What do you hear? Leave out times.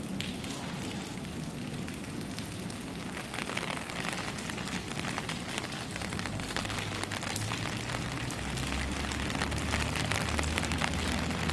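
Steady rain falling on an umbrella and wet paving, a continuous hiss of fine drop patter.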